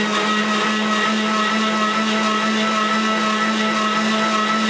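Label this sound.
CNC spindle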